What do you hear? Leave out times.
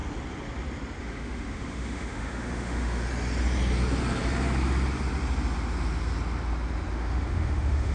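Road traffic.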